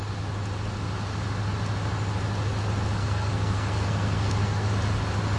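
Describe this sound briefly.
A low, steady droning rumble with a hiss over it, slowly fading in and growing louder throughout.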